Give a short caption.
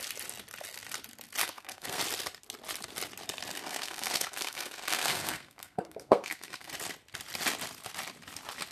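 Protein bar's plastic wrapper crinkling as it is handled and opened.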